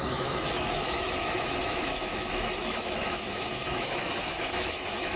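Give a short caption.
Fiber laser marker engraving a metal cylinder held in a rotary chuck.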